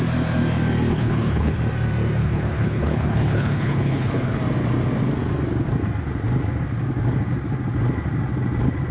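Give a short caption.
Yamaha 700 ATV's single-cylinder four-stroke engine running steadily under throttle.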